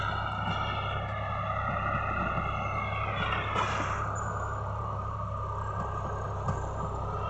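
Diesel tractor engine running steadily under load while ploughing. Above its low drone is a higher whine that wavers and dips briefly about three seconds in.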